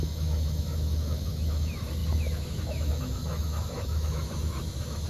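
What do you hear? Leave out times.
Two bully-breed dogs panting, over a steady low hum.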